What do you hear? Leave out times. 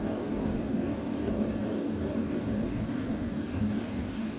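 Thunder rumbling over a steady hiss of rain, swelling louder several times.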